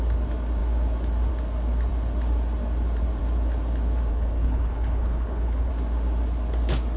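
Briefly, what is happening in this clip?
Stylus nib tapping on a Surface Duo 2's glass screen while writing: a string of light, irregular ticks.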